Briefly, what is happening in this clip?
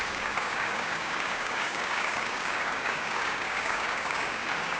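Audience applauding.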